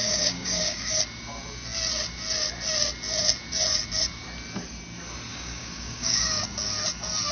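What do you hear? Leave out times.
Electric nail drill with a fine callus bit running with a steady whine.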